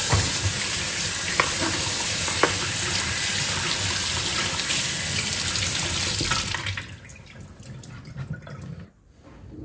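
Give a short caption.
Kitchen tap running into a sink, the stream splashing over phones and the ice frozen around them as they are rinsed by hand to thaw it off.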